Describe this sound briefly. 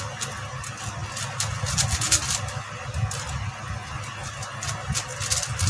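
QiYi 5x5 speedcube layers being turned fast by hand: plastic clicking and clacking in quick, irregular runs of turns.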